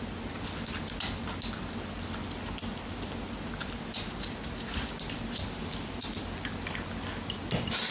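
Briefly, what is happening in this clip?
Eurasier puppy lapping and splashing water in its bowl, pawing at it in play.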